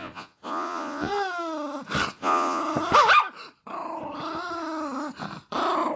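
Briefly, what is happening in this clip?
Small curly-haired dog growling in long growls that waver up and down in pitch, broken again and again by short sharp barks: it is guarding a piece of beef jerky.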